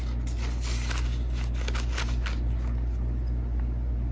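Paper dollar bills rustling and crinkling as they are handled and tucked into a paper cash envelope, in a run of short crackles over the first two and a half seconds, then stopping. A steady low hum runs underneath.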